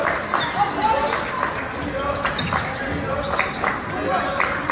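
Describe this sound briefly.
Basketball dribbled and bouncing on a hardwood gym floor during play, a string of sharp bounces that echo in the hall, over the steady chatter of spectators and players.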